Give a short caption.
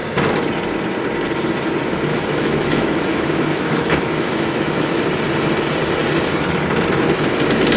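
Bench drill press running steadily, its twist bit cutting through a steel engine-mount plate.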